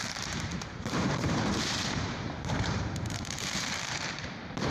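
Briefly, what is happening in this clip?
Aerial fireworks bursting overhead.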